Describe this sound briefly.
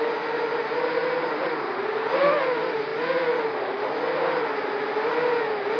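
ZMR250 racing quadcopter's brushless motors and propellers whining, heard from the on-board camera.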